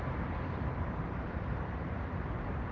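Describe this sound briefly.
Steady outdoor ambient rumble, heaviest in the low end, with a faint steady high tone, starting just before and holding level throughout.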